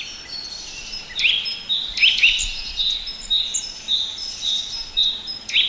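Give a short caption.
Woodland birdsong chorus: several birds singing and calling over one another.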